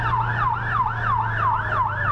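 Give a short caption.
Emergency sirens from an ambulance escort convoy.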